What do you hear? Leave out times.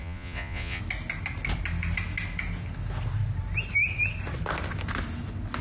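Puppy's claws clicking and pattering on a tile floor.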